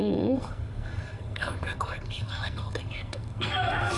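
A woman's voice: a hummed, pursed-lip sound falling in pitch in the first half-second, then soft whispering and mouth clicks, and a short voiced sound near the end, over a steady low hum.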